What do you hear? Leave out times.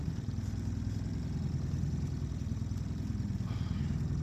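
Boat's outboard motor running steadily at low speed, a continuous low engine hum.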